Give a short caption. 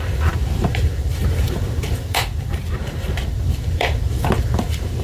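The plastic plate on a Jeep Grand Cherokee ZJ power mirror motor snapping into its clips under thumb pressure.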